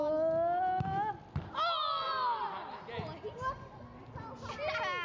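Children's voices shouting and cheering: one long, rising drawn-out shout, a single sharp knock just over half a second in, then shrill high-pitched shouts twice more.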